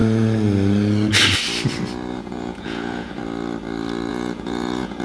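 Opel Corsa engine running with a steady note that dips slightly, cut off about one and a half seconds in by a short burst of noise. After that a moped engine is heard from a distance, running with an uneven, pulsing note.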